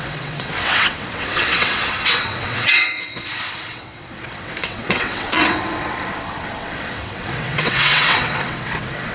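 A horse rubbing its rump against a wooden gate post and metal field gate to scratch an itch: irregular scraping swishes of hair and hide on wood and metal, with a sharp knock about two and a half seconds in.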